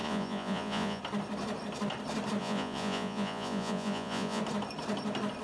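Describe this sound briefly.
Metal lathe running with a steady hum and a few sharp clicks.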